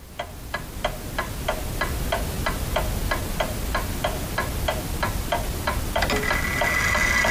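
Pendulum movement of an 1885 E. Ingraham Cathedral Gong mantel clock ticking faintly and evenly, about three ticks a second. Near the end, extra clicks and a faint steady high tone join in.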